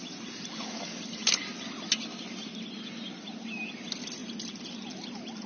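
A steady low drone of a distant motor, with two faint clicks about one and a half and two seconds in as a metal bowl is handled in the mud.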